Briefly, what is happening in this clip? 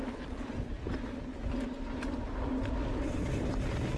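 Wind rushing over a ride-mounted camera microphone, with the rumble of mountain-bike tyres and the rattle of the bike over rocky trail, and sharp knocks here and there as it hits rocks.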